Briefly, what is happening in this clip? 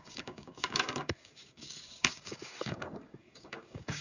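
Sheets of drawing paper being handled and rustled, with irregular short scrapes and taps.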